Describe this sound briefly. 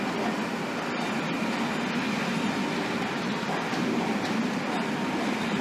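Electric locomotive and coaches moving through a station.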